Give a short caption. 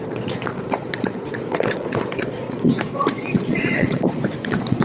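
Scattered short crunches and knocks, irregular and close to the microphone: handling noise and footsteps from a handheld camera carried while its holder moves.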